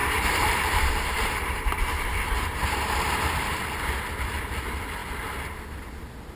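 Hiss of a descent on snow, skis or board sliding over the surface, with wind rumbling on a GoPro's microphone; the sound grows quieter over the last few seconds as the descent eases.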